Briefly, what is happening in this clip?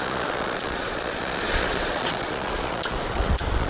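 Steady wash of surf with wind buffeting the microphone.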